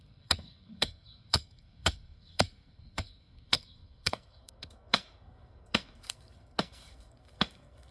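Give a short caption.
Hatchet chopping a wooden branch.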